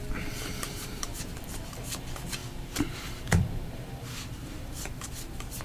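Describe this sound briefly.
2024 Panini Score football cards being handled and flipped through, with scattered soft clicks and short rustles as the cards slide against each other.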